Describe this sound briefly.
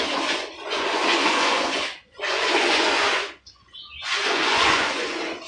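Milk squirting by hand from a cow's teats into a metal pail.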